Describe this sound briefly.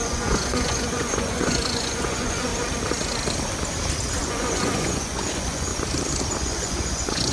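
Calico cat purring faintly while it is stroked.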